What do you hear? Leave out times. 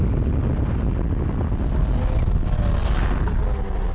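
Car engines and exhausts.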